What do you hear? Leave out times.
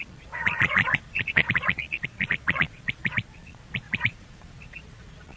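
Game bird calling.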